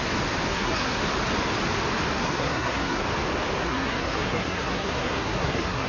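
Fast-flowing dam release water pouring over a low concrete weir: a loud, steady rush of churning water. The flow is high because the dam's gates have been opened fully.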